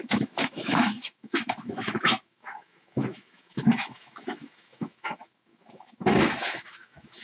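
Handling noise from cardboard trading-card boxes in plastic shrink-wrap being moved and set down: irregular knocks, slides and rustles, with a louder scrape about six seconds in.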